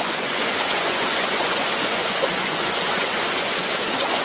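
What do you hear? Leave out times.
Steady rushing of flowing water, like a stream.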